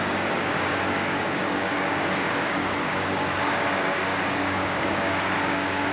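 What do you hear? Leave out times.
Machinery of a snack-chip frying line running with a loud, steady mechanical hum and noise.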